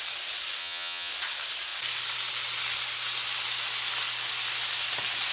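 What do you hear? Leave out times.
Flour-coated chicken wings deep-frying in a pan of hot oil.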